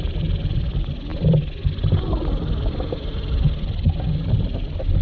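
Muffled underwater sound picked up through a GoPro's waterproof housing as it moves through the water: a continuous low rumble of water movement with irregular soft knocks.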